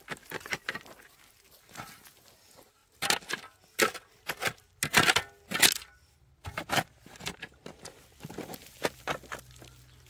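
A metal shovel digging into dry, stony soil: irregular scrapes and thuds as the blade bites into the ground and grinds on stones. The strokes are loudest and come closest together about three to six seconds in.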